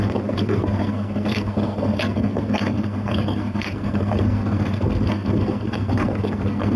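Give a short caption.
Close-miked chewing and crunching of crispy fried fish.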